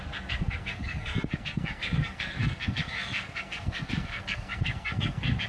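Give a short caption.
Great egret chicks in the nest giving a rapid, continuous ticking chatter of begging calls at feeding time.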